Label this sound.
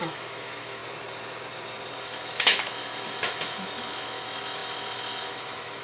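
dog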